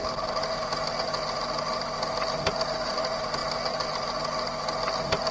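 A steady mechanical whirring hum with a few faint ticks, opening with a sharp click.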